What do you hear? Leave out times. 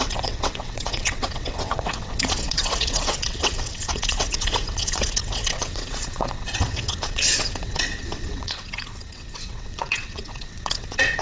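Close-miked eating by hand: wet chewing and lip-smacking of rice mixed with mashed potato bharta, ghee and dal, with squelching of the food worked between the fingers and a spoon clinking in a steel bowl of dal. A steady low hum runs under it.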